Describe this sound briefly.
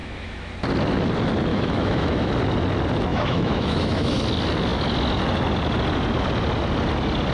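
Kitfox light aircraft's engine and propeller running steadily, heard from inside the cockpit through approach and landing.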